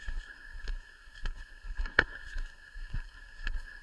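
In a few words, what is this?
footsteps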